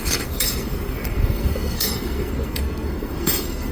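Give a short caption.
Metal flagpole ends striking the pavement as walkers use them as staffs.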